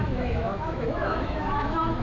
indoor markets
Binaural recordings
Sony PCM D100+ Soundman OKM II